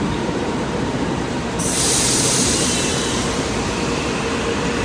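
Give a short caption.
Metro-North M8 electric train pulling out and rolling past.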